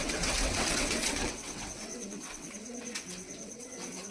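A loud burst of wing flapping and scuffling in the first second and a half as a pigeon is grabbed from the loft floor, then pigeons cooing steadily.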